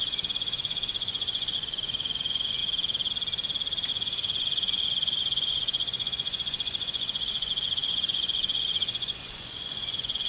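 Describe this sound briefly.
Chorus of chirping insects: several overlapping pulsing trills that start and stop at different times.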